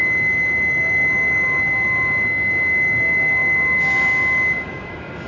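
Departure warning buzzer sounding one steady high tone as the Shinkansen's doors are about to close, cutting off about four and a half seconds in. A short hiss comes just before it stops.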